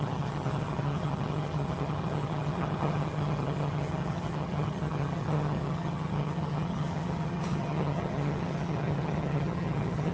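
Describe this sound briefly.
Diesel railcar engine running under power, heard from inside the train, a steady low drone over the noise of wheels on rail.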